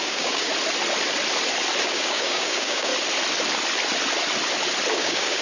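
Shallow creek flowing over rocks: a steady rushing hiss of running water, with a couple of faint ticks about halfway through and near the end.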